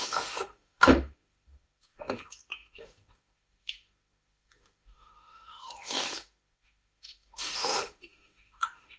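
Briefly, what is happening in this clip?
Close-up eating sounds of a spoonful meal of oxtail soup and rice.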